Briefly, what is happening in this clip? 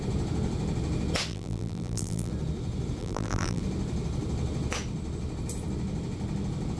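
Copper-tipped billet striking the edge of a raw flint blank, knocking flakes off low platforms: sharp clicks at irregular intervals, about twenty in all, some in quick runs of taps.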